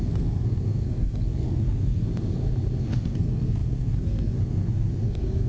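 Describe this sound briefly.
Steady low rumble inside the cabin of an Avro RJ85 taxiing after landing: its four turbofan engines running at low power, with the airframe rolling over the taxiway.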